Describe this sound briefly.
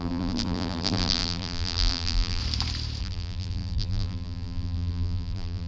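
2009 Honda Accord 3.5-litre V6 through a Vibrant Streetpower straight-through muffler, idling with a low steady hum.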